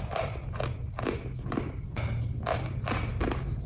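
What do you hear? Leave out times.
A dry block of white chalk being chewed and crunched in the mouth.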